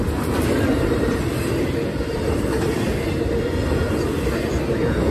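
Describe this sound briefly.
Double-stack intermodal freight cars passing close at speed: a steady low rumble of steel wheels on rail.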